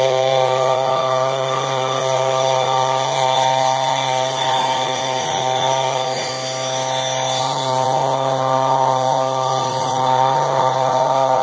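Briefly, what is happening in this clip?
A motor or engine running at a steady speed: a constant drone with an unchanging pitch.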